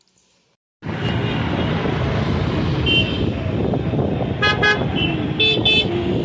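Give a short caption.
Busy road traffic with car horns honking.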